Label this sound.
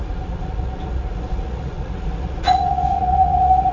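train cab bell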